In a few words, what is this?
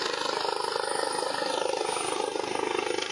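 helicopter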